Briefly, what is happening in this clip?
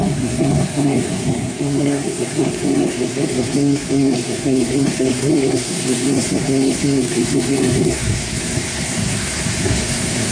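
GWR Hall class steam locomotive No. 4953 'Pitchford Hall' moving slowly past at close range.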